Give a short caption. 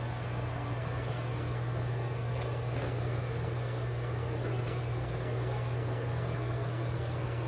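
Steady low hum with a rushing air noise over it, typical of a ventilation fan running in a small tiled room.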